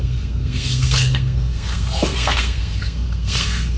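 A few brief soft rustling scuffs over a steady low hum.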